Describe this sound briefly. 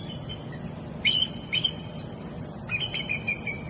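Bald eagles calling: bursts of high, thin piping and chattering notes, each burst a quick series falling in pitch, repeated with short pauses between.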